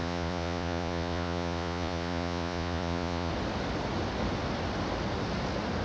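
Freight train rolling across a steel truss bridge in the distance: a steady, even rushing rumble of wheels on the rails, with no horn or engine tone.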